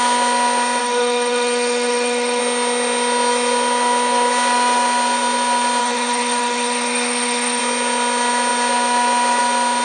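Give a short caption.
Electric motor and propeller of a small radio-controlled aircraft, heard close up from its onboard camera: a steady high whine at constant throttle.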